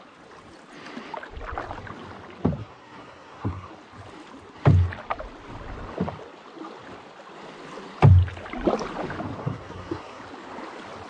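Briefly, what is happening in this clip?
Paddle strokes splashing and dripping in river water.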